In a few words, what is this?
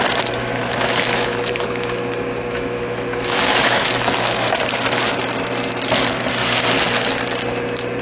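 rustling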